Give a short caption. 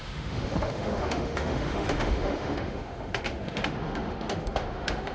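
Fireworks display going off.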